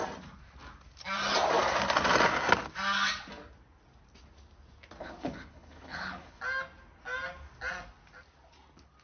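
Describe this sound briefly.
Farmyard poultry calling.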